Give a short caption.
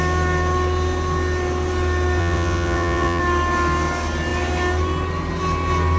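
Kubota B3350 compact tractor's diesel engine running steadily as the tractor is driven, with a low, even hum.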